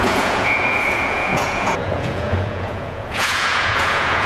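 Ice hockey rink noise from the bench: skates, sticks and players on the ice. Under a second in comes a single steady referee's whistle blast of just over a second. After it the sound goes dull for about a second and a half, then returns with a sudden sharp crack.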